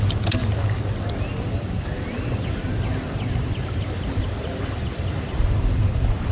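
A baitcasting reel clicks sharply a few times about half a second in, as it is handled for a cast, over a low steady rumble of wind and the boat.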